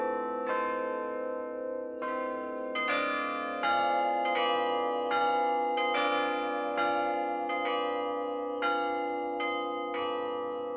Le Quesnoy - Carillon
Maitre Carillonneur : Mr Charles Dairay